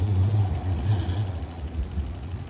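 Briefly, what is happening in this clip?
Low-floor articulated tram passing close by on street track amid road traffic.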